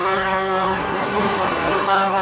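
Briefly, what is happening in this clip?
Long, steady horn blasts from passing US Army Stryker armoured vehicles, one after another with short breaks, over the low rumble of their engines.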